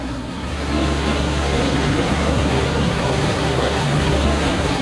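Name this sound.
boat engine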